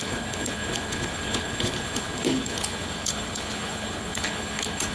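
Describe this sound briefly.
Scattered small clicks and taps of a screwdriver turning out the metal hinge screws of an HP Omen 15t-ax200 laptop, with a few brief metallic rings.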